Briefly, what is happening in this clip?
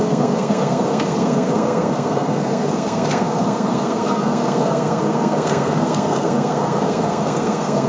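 Steady sizzling of steaks, corn and potatoes cooking on a hot grill. A few sharp clicks of metal tongs cut in as the corn is turned.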